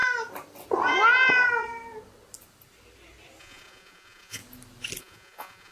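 Domestic cat meowing twice, loud, one call at the start and a longer one about half a second in, each arching up and then down in pitch; begging for food at the table. A few faint light taps follow near the end.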